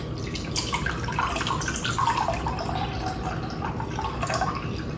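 Liquid pouring in a thin stream from a plastic bottle into a glass measuring cup already partly full: irregular trickling and dripping, with small splashes into the liquid.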